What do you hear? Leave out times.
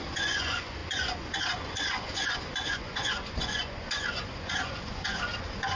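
Steel ladle scraping and stirring thick pav bhaji across a large hot tawa, with sizzling.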